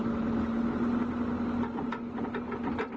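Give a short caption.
Crawler excavator's diesel engine running low and quiet.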